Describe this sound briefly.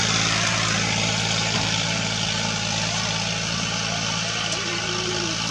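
An engine running steadily with a constant low hum over a broad outdoor hiss.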